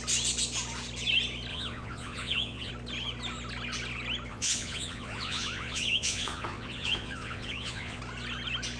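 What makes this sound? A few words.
budgie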